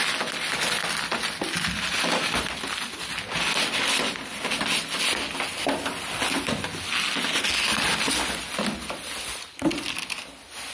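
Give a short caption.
Plastic bubble wrap being handled and pulled away: a continuous crinkling and rustling, full of small crackles.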